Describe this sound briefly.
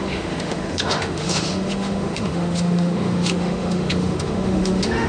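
A rooster crowing in the background.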